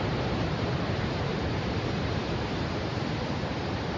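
Steady, even roar of the Falcon 9 first stage's nine Merlin engines during ascent, shortly before Max Q.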